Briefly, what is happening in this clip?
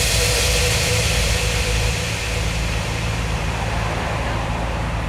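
Road traffic.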